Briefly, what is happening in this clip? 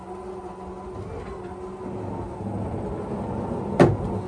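A heavy steel truck flatbed coming down and sliding onto tires.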